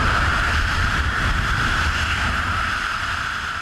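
Freefall wind rushing over the camera microphone: a loud, steady roar with a hissing band running through it.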